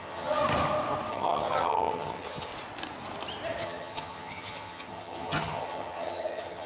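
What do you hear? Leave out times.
Futsal ball being kicked and bouncing on a hard court floor.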